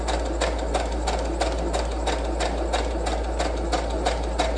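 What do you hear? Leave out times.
Electric sewing machine stitching a quilt-block seam at a steady speed.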